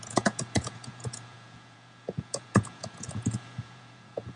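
Typing on a computer keyboard in two quick bursts of keystrokes with a pause between them, then one lone click near the end.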